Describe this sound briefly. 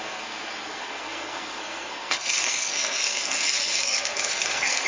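A steady hiss.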